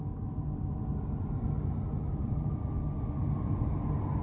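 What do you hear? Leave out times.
Space-probe data converted to sound, presented as the sound of Saturn's rings.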